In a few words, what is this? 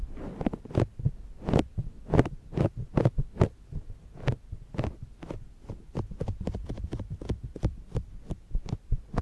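makeup sponge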